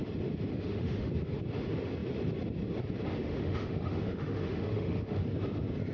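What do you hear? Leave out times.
Kerala Express coach running along the rails, a steady rumble of wheels on track heard from the open doorway.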